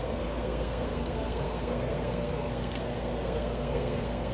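Steady low hum of running industrial machinery, with a couple of faint ticks.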